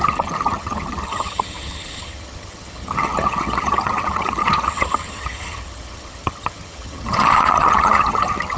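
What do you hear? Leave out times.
Scuba diver breathing through a regulator underwater.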